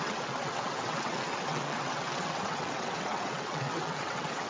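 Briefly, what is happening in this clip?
Fast river water rushing over boulders in a steady, even hiss.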